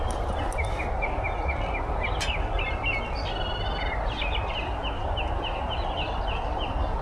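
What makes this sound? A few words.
bird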